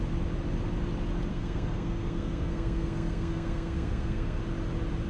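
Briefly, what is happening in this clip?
Car driving, with engine and road noise running steadily.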